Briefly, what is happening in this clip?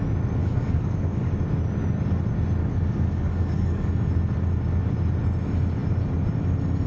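Inside a 2005 ElDorado EZ Rider II bus cruising at a steady speed: the Cummins ISB diesel engine runs evenly under steady road noise. A thin high whine wavers on top, with a few faint ticks and rattles.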